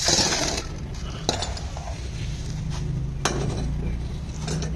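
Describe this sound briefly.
Food-preparation handling sounds: scattered sharp clinks of a metal spoon and utensils against clay and steel dishes, and soft rubbing as hands work spice paste into a raw lamb leg in a steel tray.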